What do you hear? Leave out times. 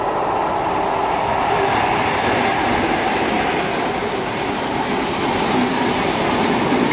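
A Great Western Railway InterCity 125 (HST), hauled by Class 43 diesel power cars, running through the station at speed without stopping.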